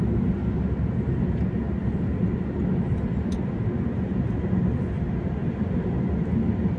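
Steady low road and engine rumble of a car driving along a highway, heard from inside the cabin.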